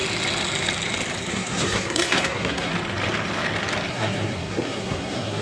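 Battery-powered Plarail toy train running along plastic track: a steady small-motor whir with wheel rattle, and a short cluster of clicks about two seconds in.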